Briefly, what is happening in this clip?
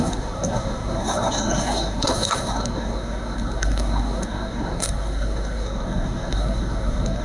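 Small metallic clicks and taps as a soldering iron and wire are worked against an amplifier's heatsink terminal.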